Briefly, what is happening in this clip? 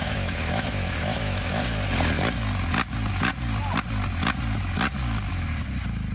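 BMW R 1250 GS boxer-twin engine revved at a standstill through a Jekill and Hyde Nomad valved exhaust: loud, quick repeated throttle blips that rise and fall in pitch.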